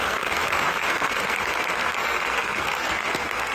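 Audience applauding in a large hall: many hands clapping in a steady, dense patter.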